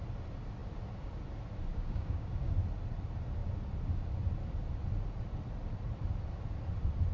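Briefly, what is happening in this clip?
Road and tyre noise inside the cabin of a Chrysler Pacifica Hybrid minivan driving along a road.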